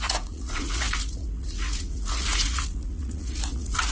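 Hands mashing and mixing boiled potatoes with chopped onion, coriander and green chilli on a steel plate: a run of irregular squishing strokes.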